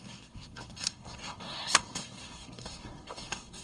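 Paper pages of a small booklet being turned by hand: soft rustles and a few sharp page flicks, the sharpest about two seconds in.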